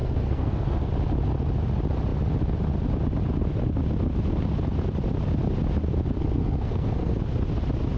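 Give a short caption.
Harley-Davidson Sportster S motorcycle running steadily at road speed, its Revolution Max 1250T V-twin engine holding an even note while wind buffets the microphone.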